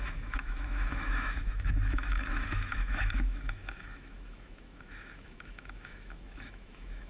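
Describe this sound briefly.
Handling noise from a helmet-mounted action camera as the helmet is picked up and pulled on.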